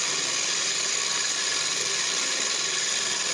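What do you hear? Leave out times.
Hand-held drill turning a 35 mm diamond core bit, grinding a hole through a washbasin's deck.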